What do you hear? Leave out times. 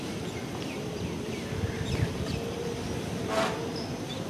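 Outdoor tree-canopy ambience: scattered short bird chirps over a steady high insect whine.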